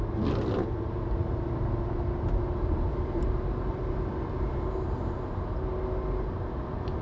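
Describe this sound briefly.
Car driving on wet roads: a steady low rumble of engine and tyre noise.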